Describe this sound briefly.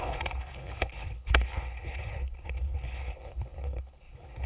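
Handling noise from a helmet-mounted camera as the helmet is picked up, turned over and put on: rubbing and rustling over uneven low rumbling, broken by several sharp knocks.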